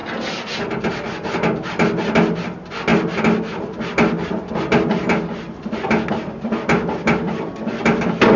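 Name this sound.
grill scrubbing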